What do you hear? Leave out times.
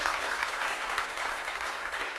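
Audience applauding.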